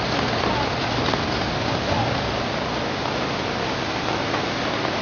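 Heavy rain falling steadily onto a flooded, muddy road: an even hiss of rain and running water with no distinct single events.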